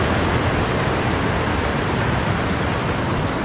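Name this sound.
ocean surf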